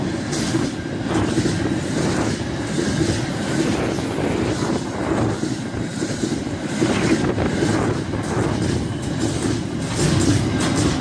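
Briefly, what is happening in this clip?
Level crossing bells ringing as a freight train comes up.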